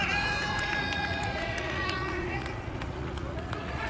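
People shouting on a cricket field while the batsmen run between the wickets: high, drawn-out calls in the first two and a half seconds, with a few sharp knocks.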